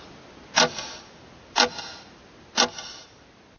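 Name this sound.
clock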